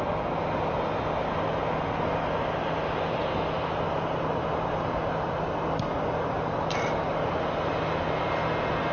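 Steady outdoor background noise with a faint low hum, broken by a single sharp click about five and a half seconds in.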